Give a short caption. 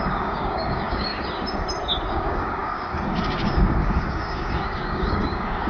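Several birds chirping and calling over a steady background hiss.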